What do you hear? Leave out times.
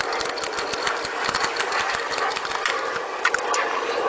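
Hand tools clinking and clanking against a Volkswagen 1600 engine case during disassembly: scattered sharp metallic clicks and knocks, uneven in timing, some louder than others.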